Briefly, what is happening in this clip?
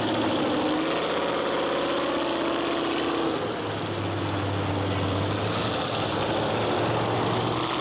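Lifted mud trucks on tractor tires running through a mud pit, their engines revving up and dropping back again and again over a steady hiss of slung mud and water.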